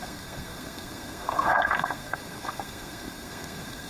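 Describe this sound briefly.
Underwater sound through a camera housing: scattered sharp clicks and ticks.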